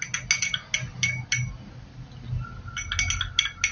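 A metal spoon stirring a drink in a glass tumbler and clinking against the glass in quick runs of taps, with a pause of about a second in the middle.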